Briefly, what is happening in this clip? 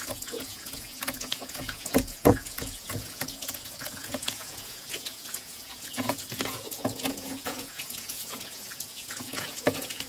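Large kitchen knife chopping on a thick wooden stump chopping block.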